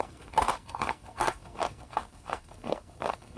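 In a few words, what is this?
chalk chewing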